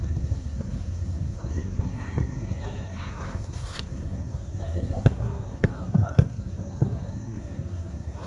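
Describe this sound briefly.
Football players shouting and calling to each other across an outdoor pitch.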